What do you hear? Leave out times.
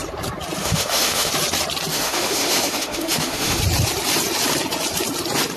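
Clear plastic garment packets rustling and crinkling as they are handled and shifted, with sharp crackles and snaps at irregular intervals.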